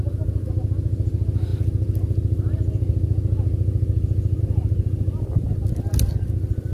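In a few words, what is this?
motor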